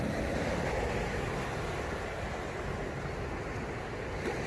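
Steady wash of ocean surf on a sandy beach, with wind on the microphone.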